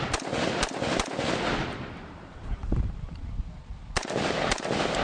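AR-15 rifle firing: three quick shots in about the first second, then two more close together about three seconds later, each followed by a rolling echo.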